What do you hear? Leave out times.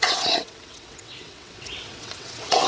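Metal spoons stirring and scraping crushed potato and yam against the sides of metal cooking pots, in irregular bursts.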